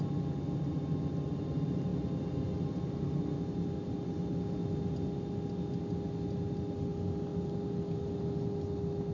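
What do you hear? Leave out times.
Steady cabin noise inside an Airbus A320 on approach: jet engine drone and airflow rush heard from a window seat over the wing, with a constant low hum and a steady higher tone.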